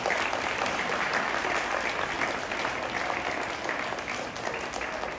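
An audience applauding, starting suddenly and slowly dying down near the end.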